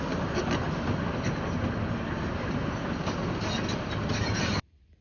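Tracked hydraulic excavator working: a steady, dense noise of engine and machinery that cuts off abruptly about four and a half seconds in, followed by a few faint clicks.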